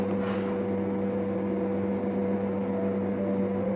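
Steady hum: a low tone with a fainter, higher tone above it, holding even throughout.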